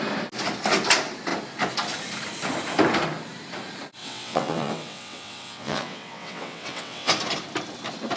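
Plastic wheeled trash cart knocking and banging against the steel rim of a front-load dumpster container as it is lifted and tipped by hand, with the loudest bang about two and a half seconds in. A garbage truck's engine runs underneath.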